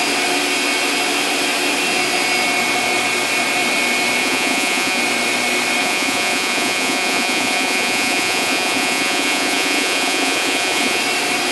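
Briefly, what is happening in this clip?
Electric stand mixer running steadily with a motor whine as it beats cake batter.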